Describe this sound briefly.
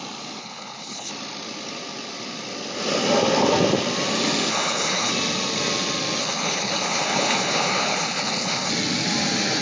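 Model turboprop engine on a Big Stick RC airplane, its turbine giving a very high-pitched whine that wavers up and down in pitch as the plane taxis.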